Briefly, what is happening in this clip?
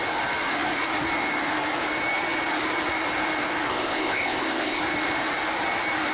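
2-in-1 hot-air brush hair dryer running steadily, a constant rush of blown air with a faint high whine from its fan motor.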